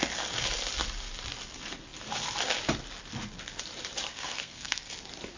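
A person biting into and chewing a flaky-pastry Cornish pasty, the pastry crunching in a quiet run of small crackles.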